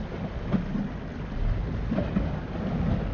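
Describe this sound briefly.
Jeep Wrangler crawling slowly over a rocky creek bed: a low, steady engine rumble mixed with wind noise on the microphone, and a few faint clicks.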